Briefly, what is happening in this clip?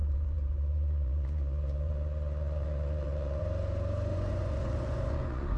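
Stock exhaust of a 2021 Subaru WRX STI, its turbocharged 2.5-litre boxer four rumbling steadily while the car is driven, with road noise underneath. The engine note climbs.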